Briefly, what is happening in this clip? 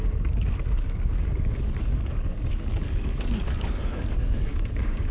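Wind rushing over the camera microphone of a mountain bike ridden fast down a dirt trail, a loud low rumble, with tyre noise and a few sharp knocks as the bike goes over bumps.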